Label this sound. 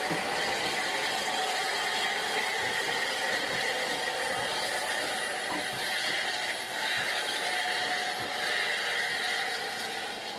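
steam locomotive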